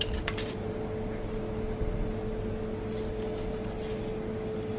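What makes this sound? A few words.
appliance hum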